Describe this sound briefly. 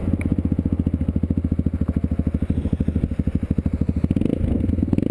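Dirt bike engine running under way.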